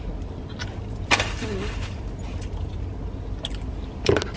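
Steady low rumble inside a parked car, with a sharp click a little over a second in and a quick run of clicks and rattles near the end as someone eats and handles things in the seat.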